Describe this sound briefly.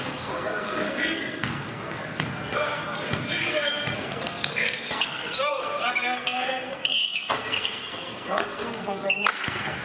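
Live basketball game in a large gym: the ball bouncing on the hardwood amid players' indistinct calls and shouts, all echoing in the hall.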